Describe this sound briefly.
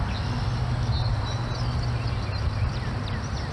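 Spinning reel cranked steadily to retrieve a crankbait, a low steady whirr under an even background rush.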